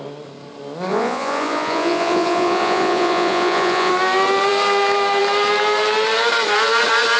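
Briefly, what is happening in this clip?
Motorcycle engine blipped up and down a few times.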